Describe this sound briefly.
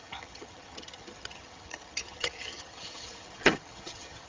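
Scattered light plastic clicks and knocks from ignition coils being handled and set loosely into their spark plug wells on a Volkswagen Beetle 2.5 engine.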